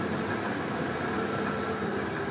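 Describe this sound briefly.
Steady hum and hiss, with a faint low steady tone underneath and no distinct events.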